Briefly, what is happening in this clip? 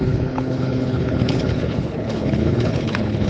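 A vehicle engine idling steadily.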